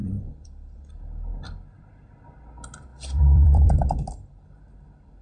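Typing on a computer keyboard: a few scattered key clicks, then a quick run of keystrokes about three seconds in. A dull low thump, the loudest sound, lands under the keystrokes.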